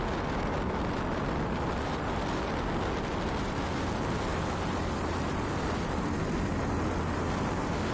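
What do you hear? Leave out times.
Wind rushing over the microphone of a moving Bajaj Pulsar 220F motorcycle, with its single-cylinder engine running underneath in a steady, unbroken noise.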